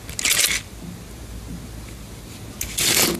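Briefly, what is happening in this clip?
Hard plastic pineapple-shaped slime container being handled: a series of short rubs, scrapes and clicks of plastic under the fingers.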